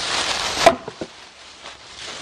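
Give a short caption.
Axe chopping into old wooden boards: a handful of sharp, spaced-out strikes, with dry leaves rustling in between.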